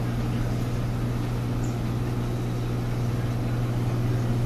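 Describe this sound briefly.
Aquarium pump equipment humming steadily: a low electric hum over a soft hiss.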